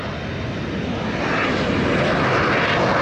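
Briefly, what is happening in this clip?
Aircraft engines on the runway.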